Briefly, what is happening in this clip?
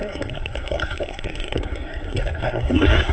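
Underwater sound as a camera hears it.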